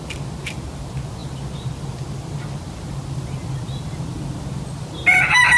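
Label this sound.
rooster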